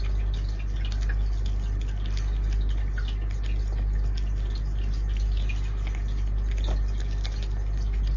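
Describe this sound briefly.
Kitten licking and eating sticky natto with green onion off chopsticks.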